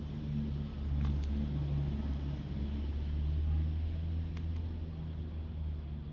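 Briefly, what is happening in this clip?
Stray tabby cat growling.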